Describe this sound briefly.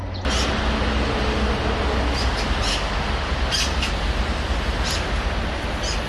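Small birds chirping and calling outdoors, many short high chirps over a steady low rumble of outdoor ambience.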